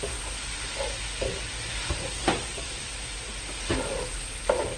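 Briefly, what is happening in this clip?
Minced mutton sizzling steadily as it fries in an aluminium pan, stirred with a wooden spatula that scrapes and knocks against the pan.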